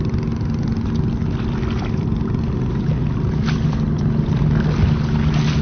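Small boat engine running steadily in a low even drone, with a few short knocks in the boat near the end.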